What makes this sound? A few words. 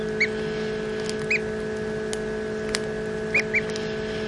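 duckling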